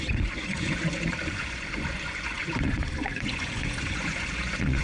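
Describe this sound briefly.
Wind buffeting the deck-mounted camera's microphone in irregular gusts, over the rush and splash of water along a Laser sailing dinghy's hull as it drives heeled through choppy water.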